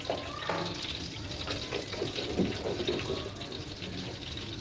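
Melted ghee heating in a large aluminium cooking pot over a fire: a faint steady hiss with a few soft ticks.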